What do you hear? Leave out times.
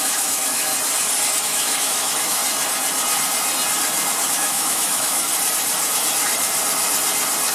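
Steam-powered sawmill running: the large circular saw blade and its flat belts and pulleys, driven by a one-cylinder steam engine, make a steady, even mechanical noise with faint steady tones in it.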